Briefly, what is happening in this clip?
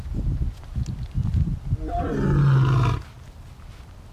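A lion roaring.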